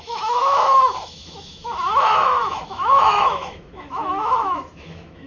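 Newborn baby crying in four or five high-pitched wailing bursts with short pauses between them.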